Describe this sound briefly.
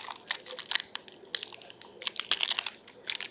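Trading card pack wrapper torn open and crinkled by hand.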